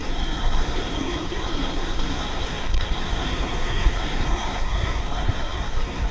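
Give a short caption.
Road noise from a ride, recorded on an action camera's built-in microphone: wind buffeting the mic, heavy at the low end, over a running motorcycle engine.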